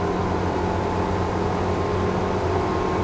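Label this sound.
electric train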